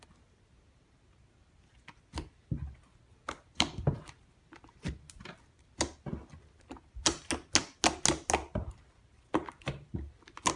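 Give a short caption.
Thick, glossy blue slime being pressed, poked and folded by hand, giving irregular sticky clicks and pops, some in quick clusters.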